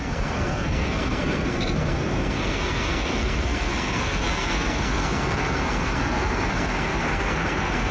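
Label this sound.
wind and surf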